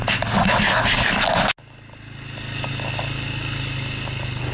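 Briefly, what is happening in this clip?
ATV engine running steadily at low trail speed.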